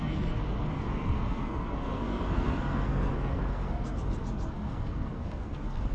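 City street ambience: a steady low rumble of road traffic, with a quick run of faint ticks about four seconds in.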